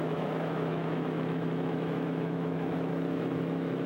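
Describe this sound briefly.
An engine running at a steady speed with an even droning hum.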